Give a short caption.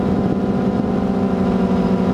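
DJI Phantom 2 quadcopter's electric motors and propellers in flight, a steady droning hum picked up by the camera on the airframe.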